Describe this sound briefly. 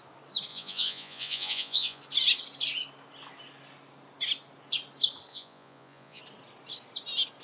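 Eurasian tree sparrows and white-cheeked starlings calling: many short, high chirps in quick runs, one burst after another with brief pauses.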